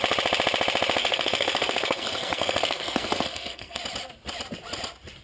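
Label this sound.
airsoft rifle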